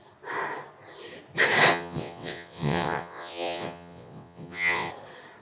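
A woman breathing hard from exertion during burpees and squat jumps: sharp, noisy exhales and gasps about once a second. There is a single thump about one and a half seconds in.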